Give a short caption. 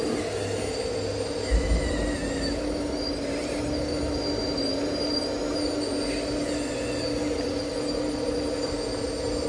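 Liebherr 954 RC model excavator working, its motors giving a steady whine of several tones, with a few low knocks from the bucket and earth.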